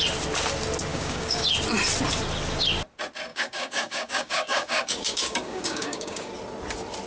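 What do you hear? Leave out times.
Hacksaw cutting through a green garden stake.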